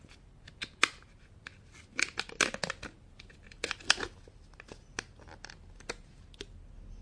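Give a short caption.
Close-up handling of a Kinder Joy egg's plastic tray and foil lid: crinkling and tearing of the foil seal, sharp plastic clicks and taps, and a small plastic spoon scraping and crunching through the cream and cocoa wafer balls. Irregular crisp clicks come throughout, some much louder than the rustling between them.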